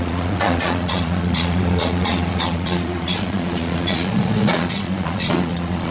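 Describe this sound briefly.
Metal ladle clanking and scraping against a wok as egg fried rice is stir-fried, with sizzling.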